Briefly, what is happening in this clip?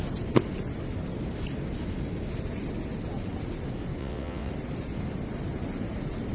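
Inline skates knocking on a wooden grind box.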